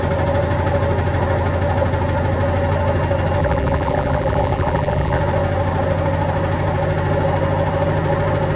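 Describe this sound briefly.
Indesit front-loading washing machine running with a steady hum.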